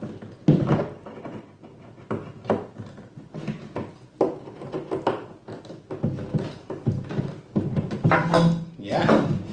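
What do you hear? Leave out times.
Plastic frame of a leg massage machine being assembled by hand: irregular knocks, clicks and rubbing of the plastic parts.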